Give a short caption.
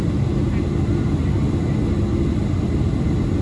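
Cabin noise inside a Boeing 737-800: a loud, steady rush of airflow and CFM56 turbofan engine noise, heaviest in the low range, with faint steady tones above it.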